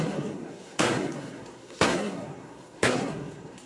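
Metal handheld battering ram striking a door, four heavy bangs about a second apart, each dying away before the next.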